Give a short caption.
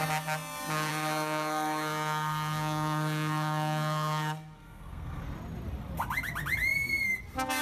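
Truck air horns blowing in long held blasts, several tones sounding together as a chord.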